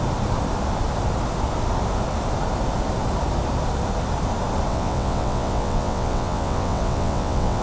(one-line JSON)
{"title": "Dorridge, West Midlands, UK - Garden 24", "date": "2013-08-14 02:00:00", "description": "3 minute recording of my back garden recorded on a Yamaha Pocketrak", "latitude": "52.38", "longitude": "-1.76", "altitude": "129", "timezone": "Europe/London"}